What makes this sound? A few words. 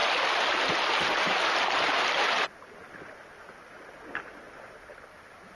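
river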